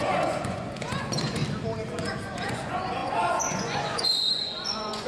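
Basketball being dribbled on a hardwood gym floor, amid shouting and chatter from spectators echoing in the hall. A few sharp, high-pitched squeaks come about three and a half and four and a half seconds in.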